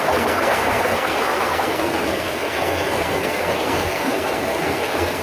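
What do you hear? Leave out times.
Shallow stream flowing over rocks.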